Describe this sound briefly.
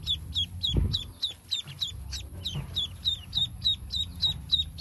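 Newly hatched Pekin ducklings peeping.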